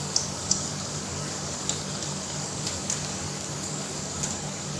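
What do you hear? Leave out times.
Luncheon meat slices frying in shallow oil: a steady sizzle with scattered small pops.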